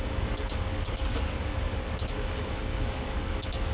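Four short double clicks at uneven gaps, each a quick pair like a key or button pressed and released, over a steady low electrical hum.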